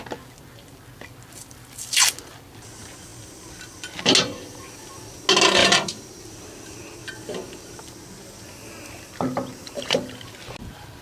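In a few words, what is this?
electric saw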